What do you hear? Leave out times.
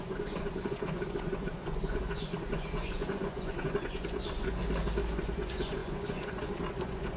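Soup boiling faintly in a steel stockpot, a soft steady bubbling and patter over a low hum. It is broken by a few light knocks of a ladle against the pot as the soup is stirred.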